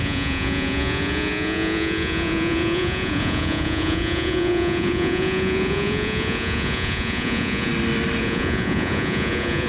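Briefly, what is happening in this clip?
Sport bike engine at racing speed, its pitch climbing with the revs and dropping sharply at each gear change, easing off and building again through the corners.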